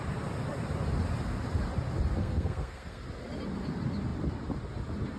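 Wind buffeting the microphone: a loud, gusty low rumble, strongest about one and a half to two and a half seconds in.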